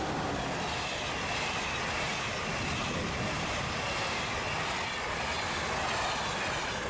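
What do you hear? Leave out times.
Passenger train with an SNCF BB 26000 electric locomotive and Russian sleeping cars passing close by, a steady dense rumble of wheels on the rails.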